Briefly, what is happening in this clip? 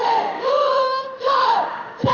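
A cheerleading squad shouting a cheer together in short, rhythmic words.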